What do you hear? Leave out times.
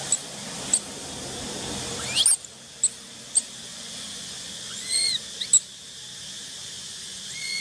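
Baby long-tailed macaque squeaking.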